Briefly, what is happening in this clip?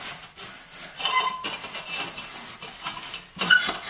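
Gritty rubbing of a hand scouring the outside of a metal teakettle with coal ash from a stove, going on without a break with a few louder strokes.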